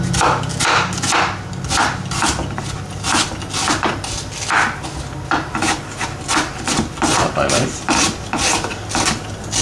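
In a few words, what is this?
knife chopping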